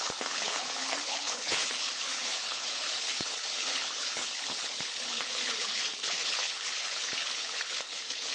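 Pieces of katla fish, rubbed with salt and turmeric, frying in hot oil in a metal kadai: a steady sizzle with scattered crackles and pops of spattering oil.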